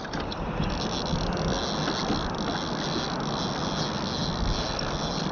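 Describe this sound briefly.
Fishing reel's drag buzzing steadily as a hooked fish strips line off a trolling rod.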